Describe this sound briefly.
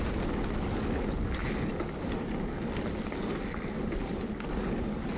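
Mountain bike riding a forest trail: a steady rush of tyre and wind noise with scattered clicks and rattles from the bike over rough ground.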